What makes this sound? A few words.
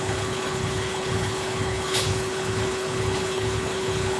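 machinery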